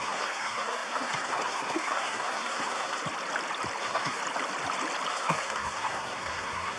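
Shallow mountain stream running over rocks: a steady rush of water.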